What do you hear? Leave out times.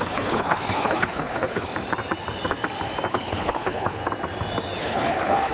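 Hooves of a Colombian trote y galope horse trotting on the arena, a quick, even clatter of hoofbeats that runs without a break, with voices behind it.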